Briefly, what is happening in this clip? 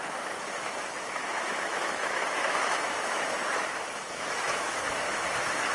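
Skis sliding and scraping over snow, with wind rushing over the microphone.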